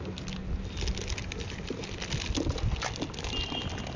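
Handling noise: irregular light clicks and rustles of a cardboard parcel and small plastic gear being picked up and moved about.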